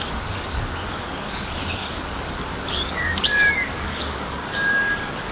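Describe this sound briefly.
Several birds chirping and calling, with many short high chirps and scattered brief whistled notes that slide in pitch, over a steady hiss and a low hum that comes and goes.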